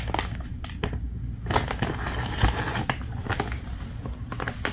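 Plastic treat pouch crinkling and rustling in irregular bursts as a dog pushes its snout into it, with small scratchy clicks.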